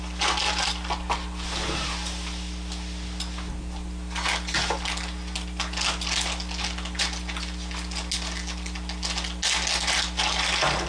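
A plastic zip-lock bag crinkling as it is handled and opened, then cardboard jigsaw puzzle pieces spilled out of it onto a table with a brief clatter, loudest near the end. A steady low hum runs underneath.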